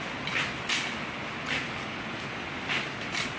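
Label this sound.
machete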